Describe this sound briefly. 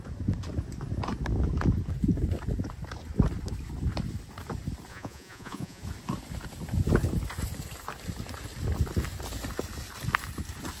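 Horse hooves clopping on a dry dirt lane, uneven steps at a walk.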